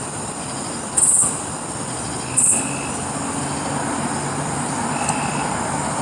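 Night insects, crickets, chirring in a steady high-pitched chorus, with two louder, short buzzy calls from a nearby insect about a second and a half and about two and a half seconds in. A low hum of distant traffic slowly grows underneath in the second half.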